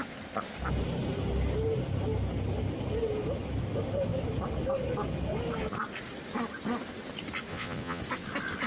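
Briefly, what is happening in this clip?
Animal calls, many short ones in a row.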